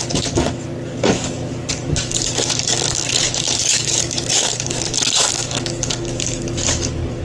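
Plastic wrapping on a 2020 Topps Tier One baseball card box crinkling and tearing as it is opened by hand: a run of sharp crackles for about six seconds, then stopping, leaving only a low steady hum.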